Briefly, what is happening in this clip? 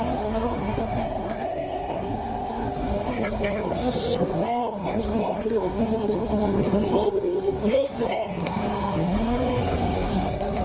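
Electric drive whine from the BMW M3 race car's twin 11-inch Warp electric motors, heard inside the cabin over road and tyre noise.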